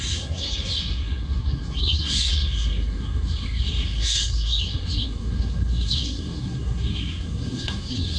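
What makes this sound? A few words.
bird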